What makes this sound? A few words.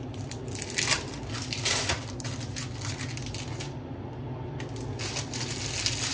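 crinkling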